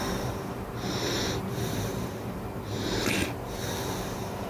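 Soft breathing through the nose close to the microphone, a few slow breaths. One short click a little past the middle.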